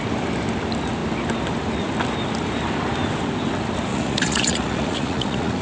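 Water lapping and sloshing against the hull of a small boat at sea under a steady background noise. A few light clicks and taps come about four seconds in.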